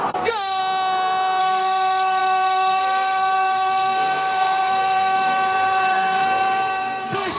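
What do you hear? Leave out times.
A television football commentator's long, held goal cry.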